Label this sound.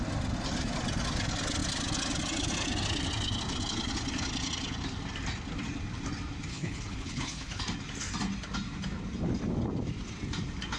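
diesel train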